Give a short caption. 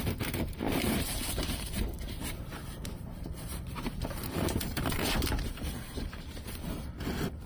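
Hands handling wiring and tape: uneven scraping and rustling, with scattered clicks and knocks.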